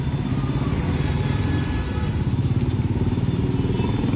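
A motor vehicle engine idling close by, a steady fast low pulsing.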